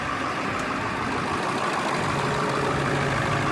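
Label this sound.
diesel engine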